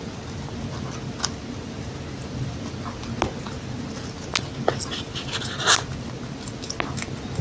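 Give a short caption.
Guinea pigs chewing and biting crisp lettuce: scattered sharp crunches, about eight in all, over a quiet background.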